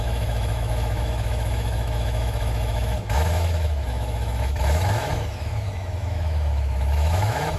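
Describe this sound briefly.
2005 Corvette's modified V8 idling steadily through a Hooker Blackheart axle-back exhaust.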